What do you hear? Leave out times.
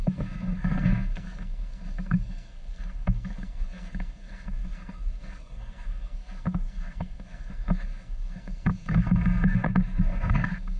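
Handling noise from a GoPro on a selfie stick carried by someone walking: irregular rumbling and short knocks from the pole and the rustling inflatable costume, over a steady low hum.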